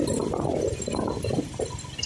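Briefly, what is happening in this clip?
Irregular rumbling and rattling from a moving motorcycle, heard through the recording phone's microphone, with the engine itself faint.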